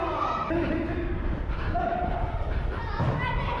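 Indoor small-sided football: players' voices calling out and echoing in a large hall over the low rumble and thuds of the camera wearer moving about, with one louder thud a little after three seconds in.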